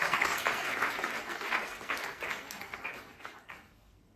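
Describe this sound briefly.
Audience applauding, many hands clapping at once.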